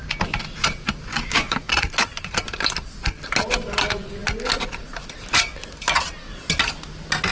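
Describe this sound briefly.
Irregular clicking and clattering of small metal parts being handled during sheet-metal vent work, with a few louder knocks.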